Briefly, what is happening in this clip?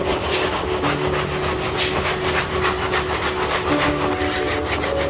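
Gloved hand rubbing the scuffed, worn leather of a sofa seat in quick, repeated back-and-forth strokes.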